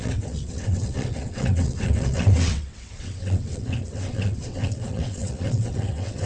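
Myford Super 7 lathe carriage wound along the bed by hand with its apron handwheel: a continuous low rubbing with fine clicking from the rack and pinion, broken by a short pause about two and a half seconds in.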